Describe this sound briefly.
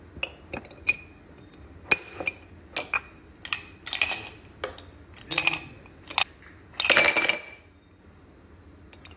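Almonds and whole walnuts clattering into ceramic bowls and knocking against a glass jar. A run of dense rattles comes first.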